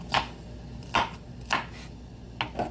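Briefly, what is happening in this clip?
Chef's knife chopping a green bell pepper on a wooden cutting board.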